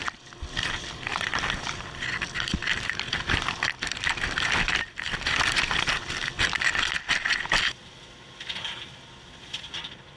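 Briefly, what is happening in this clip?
Dry wood shavings crackling, rustling and rattling as a cyclone dust collector's hose sucks them up right beside the microphone, over the collector's steady hum.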